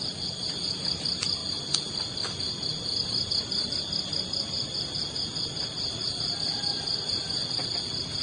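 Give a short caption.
Insect chorus: a steady, high-pitched, finely pulsing trill.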